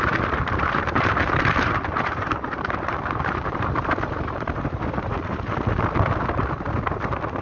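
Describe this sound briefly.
Wind rushing and buffeting against the microphone of a phone held at a moving car's open window, over the steady road noise of the car driving.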